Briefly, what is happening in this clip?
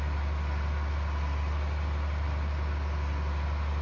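Komatsu D60P bulldozer's diesel engine running steadily, a heavy low drone with a thin steady whine above it.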